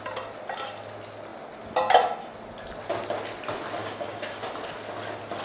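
Diced chicken frying in hot oil in a wok, sizzling steadily while a metal ladle stirs it, with small scrapes and clinks. About two seconds in there is one loud, sharp knock, the loudest moment.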